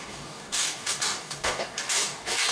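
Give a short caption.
Irregular knocks, clicks and rustles of a toddler clambering onto a baby swing, the swing's seat and frame shifting and bumping under his weight.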